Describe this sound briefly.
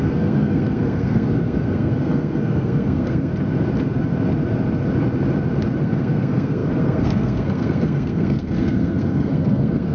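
Cabin sound of a Boeing 737-800 airliner landing: steady engine noise with a thin whine.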